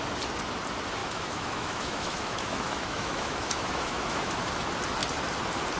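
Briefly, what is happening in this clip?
Recorded steady rain: an even hiss with scattered sharp drop ticks.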